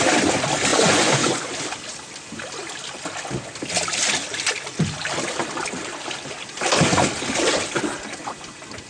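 Wind and water noise on a small boat at sea, with a few sharp knocks; the loudest knock comes about seven seconds in.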